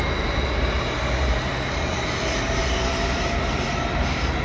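Electric S-Bahn commuter train pulling out of the station and moving away: a steady low rumble with a faint whine that rises slowly as it gathers speed.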